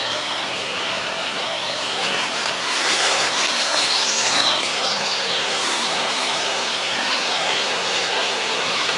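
Outdoor ambience: a steady rustling noise, with a few short, high bird chirps about halfway through.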